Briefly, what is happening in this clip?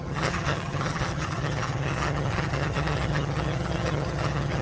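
Small motorcycle engine running at low speed along a rough path. Its low hum swells and eases as the throttle changes, over a constant noisy hiss.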